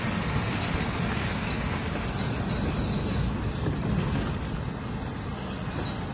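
Truck driving on a gravel dirt road, heard from inside the cab: steady tyre and cab noise with short high squeaks from the truck's body, which is real squeaky.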